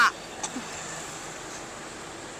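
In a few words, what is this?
cough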